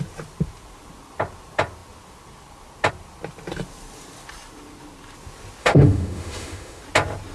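Scattered light clicks and knocks over a quiet background, with one louder, deeper thump about five and a half seconds in and a sharp knock just after it.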